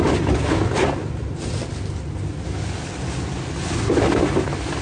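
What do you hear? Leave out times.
Plastic bags rustling and crinkling as they are handled. The sound comes in several bursts.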